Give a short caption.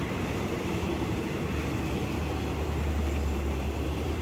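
Diesel train horn giving two short toots.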